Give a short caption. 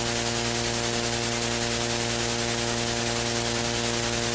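Steady electrical hum with a buzz of evenly spaced overtones, over a constant hiss, unchanging throughout.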